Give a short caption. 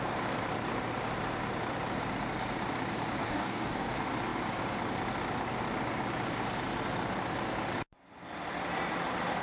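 Heavy truck diesel engine running steadily at a constant speed.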